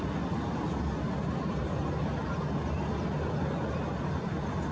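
Boeing 737-800 jet engines (CFM56-7B turbofans) at taxi power, heard from a distance as a steady low hum under a noisy hiss.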